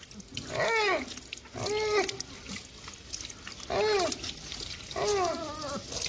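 German Shepherd puppy whining during a bath: five short, high, arching cries, one every second or so.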